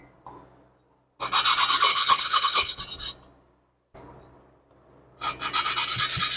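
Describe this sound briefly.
A valve being hand-lapped into its seat in a VW Type 4 (1976 Porsche 912E) aluminium cylinder head.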